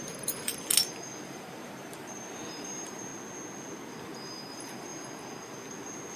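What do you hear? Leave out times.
Metal pet collar tags jingling and clinking as a cat and a corgi play.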